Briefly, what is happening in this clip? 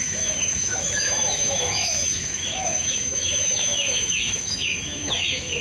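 Birds chirping over a steady high insect whine.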